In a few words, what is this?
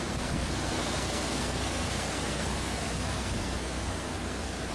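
wind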